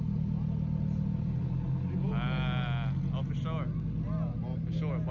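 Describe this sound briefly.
Lamborghini Huracán EVO's V10 running at idle as the car creeps forward at walking pace, a steady low rumble.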